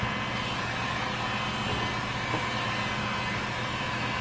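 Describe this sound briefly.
Handheld heat gun running steadily, its fan motor giving a constant hum while it heats vinyl wrap film.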